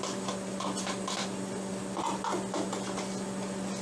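Irregular light taps and clicks of a spoon against a small plastic prep bowl as hoisin sauce is scraped out into a mixing bowl, over a steady low hum.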